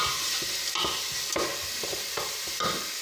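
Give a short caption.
Chopped onion and whole spices frying in an aluminium pot with a steady sizzle, being cooked to light brown.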